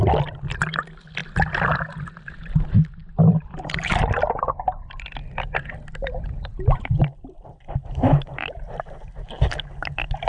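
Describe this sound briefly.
Seawater splashing and gurgling, with irregular sloshes and knocks.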